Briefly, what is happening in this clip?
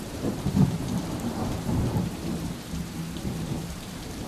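Recorded thunderstorm: steady rain.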